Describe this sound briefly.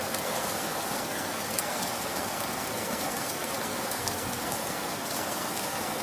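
Steady rain falling, a constant even hiss with a few sharp drop clicks here and there.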